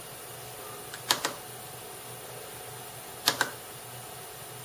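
Small push-buttons on a bench oscilloscope being pressed, three double clicks about two seconds apart, over a faint steady hum.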